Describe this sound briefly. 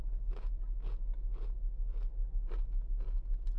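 A person biting and crunching crisp chips and chewing them close to a lapel microphone. The sharp crunches come in dense runs, with a sparser stretch mid-way, over a steady low hum.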